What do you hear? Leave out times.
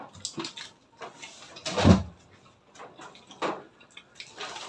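Wet mouth sounds of people eating by hand.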